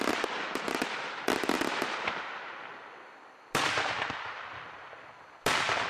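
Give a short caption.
Daytime fireworks display, aerial shells bursting overhead.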